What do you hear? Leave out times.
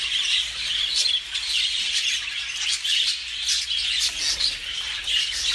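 A flock of English budgerigars chattering: a dense, continuous mix of high chirps and warbles from many birds at once.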